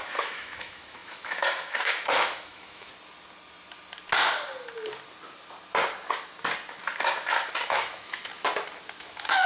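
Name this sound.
Doppler radar audio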